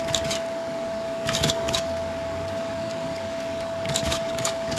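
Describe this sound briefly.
Vacuum cleaner running through a hose wand and crevice tool, its motor a steady whine, played at double speed.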